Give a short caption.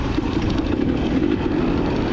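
Trail motorcycle engine running steadily as the bike is ridden along a trail, its pitch wavering a little with the throttle.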